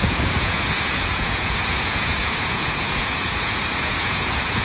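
Floodwater rushing past in a fast torrent: a loud, steady wash of churning water.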